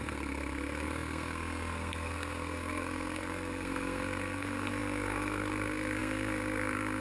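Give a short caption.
ATV engine running under throttle while riding a rough trail.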